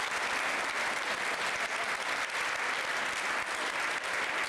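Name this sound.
audience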